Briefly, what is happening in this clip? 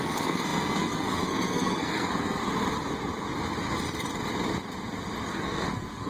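Small engines of a group of miniature motorized parade carts running together as they drive past.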